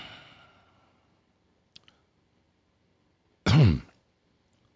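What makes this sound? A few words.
sigh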